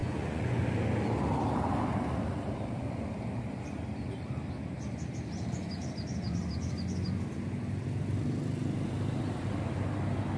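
Road traffic: vehicles driving past, one swelling past about two seconds in, over a steady low engine rumble. A quick run of high chirps comes about halfway through.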